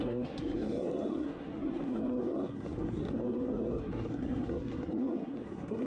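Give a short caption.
Yamaha YZ85 two-stroke engine revving up and down under way on a rough dirt trail, its pitch rising and falling as the throttle is opened and rolled off.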